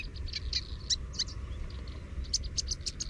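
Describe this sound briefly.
Many small birds chirping densely, rapid high-pitched notes running together, over a steady low rumble on the microphone.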